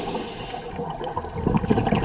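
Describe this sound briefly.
Scuba diver breathing through a regulator underwater: a short hiss on each inhale.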